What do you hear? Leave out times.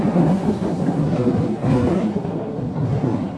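Osaka Metro 23 series subway train running underground.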